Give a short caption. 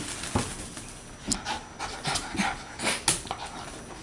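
A Pomeranian rubbing and turning itself on a hardwood floor and a towel to dry off after a bath: irregular quick scuffs, rustles and clicks, with some panting.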